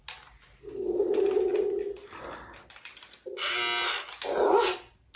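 Light plastic clicks and taps from a handheld toy game being worked with a stylus, with a steady low vocal sound about half a second in and a second, brighter vocal sound about three and a half seconds in.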